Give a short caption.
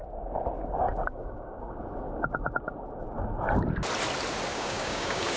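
Creek water heard from under the surface: a dull, muffled rushing that starts with a splash going under.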